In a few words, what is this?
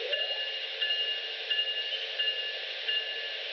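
train bell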